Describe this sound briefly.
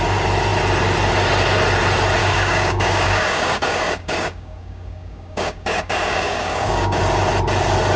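Airbrush spraying paint in repeated bursts, the hiss starting and stopping sharply as the trigger is worked.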